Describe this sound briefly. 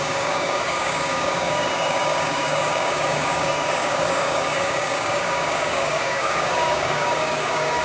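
Hotel bathroom hair dryer on a coiled cord, running steadily while blow-drying hair: an even rush of air with a faint steady whine.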